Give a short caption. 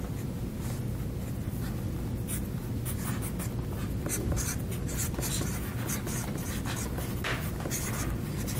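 Felt-tip markers scratching and squeaking on paper in short, irregular strokes, several people drawing at once, faint over a steady low room hum.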